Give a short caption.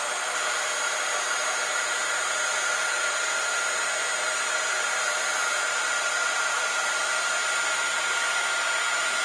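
Handheld craft heat tool blowing hot air steadily: an even rush of air with a thin, steady whine from its fan.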